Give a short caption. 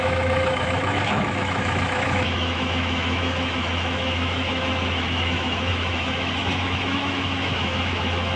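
L&T Komatsu PC200 hydraulic excavator's diesel engine running steadily under working load, with short whines that rise and fall as the hydraulics swing the boom and bucket.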